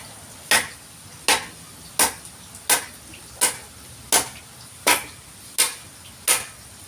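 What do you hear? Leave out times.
A hatchet chopping into a forest red gum log being shaped into a didgeridoo.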